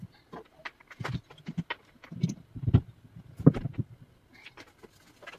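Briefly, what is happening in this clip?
Scattered light clicks and soft knocks of a plastic wall tap and plug being handled and fitted into a wall outlet, irregular and close to the microphone.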